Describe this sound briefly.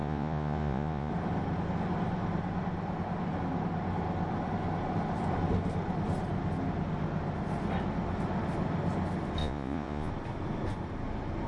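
Diesel engine and drivetrain of a Hino PA-KR234J1 city bus heard from inside the cabin while it is under way: a steady low engine hum whose pitch rises and falls slowly with the driving, over road noise. A few light rattling clicks come later on.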